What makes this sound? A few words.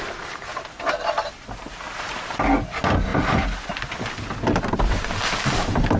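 cooking, gear handling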